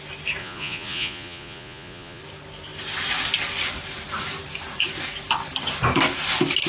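Light handling sounds of multimeter test leads and alarm-panel wires: faint rustling and small clicks begin about two and a half seconds in and grow more frequent near the end, as a wire is freed from its terminal to put the meter in the circuit. A faint steady low hum runs underneath.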